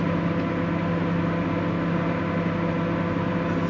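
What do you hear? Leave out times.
A microwave oven running: a steady electrical hum of several constant tones.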